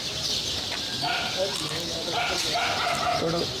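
A dog barking repeatedly in the background, several short calls in a row, with people talking; a voice comes in near the end.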